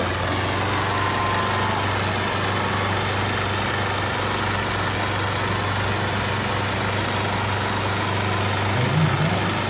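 Swaraj 735 and John Deere diesel tractors chained back to back in a tug-of-war, both engines running under heavy pulling load with a loud, steady drone.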